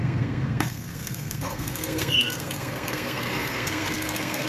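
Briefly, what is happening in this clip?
Metal workshop noise: a steady mechanical noise with scattered sharp metallic clinks and knocks, changing abruptly several times.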